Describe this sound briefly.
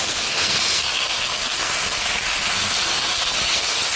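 Chicken cutlets sizzling steadily in hot olive oil as they are turned over to brown the other side.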